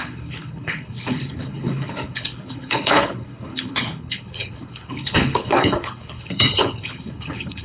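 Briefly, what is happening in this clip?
Metal spoon and fork clinking and scraping against mussel shells and dishes while shellfish is eaten: irregular sharp clinks and clicks throughout.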